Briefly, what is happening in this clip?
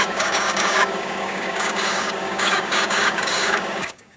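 Wood lathe spinning a segmented pen blank between centres while a chisel cuts it. A steady motor hum runs under an uneven scraping hiss from the cut.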